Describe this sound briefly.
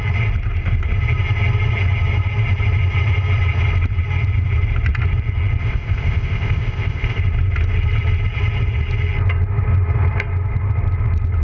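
Wind buffeting and rolling noise from a road bike coasting fast down a mountain pass, picked up by a camera mounted low beside the rear wheel. A heavy rumble runs steadily.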